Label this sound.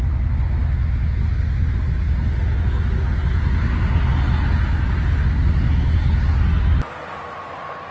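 road traffic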